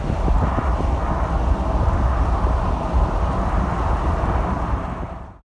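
Road noise of a moving car heard from inside the cabin: a steady low rumble that cuts off abruptly near the end.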